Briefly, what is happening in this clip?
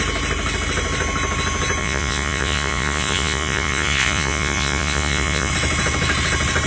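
Electric drive motor of a homemade Arduino-controlled electric car running steadily under its motor controller.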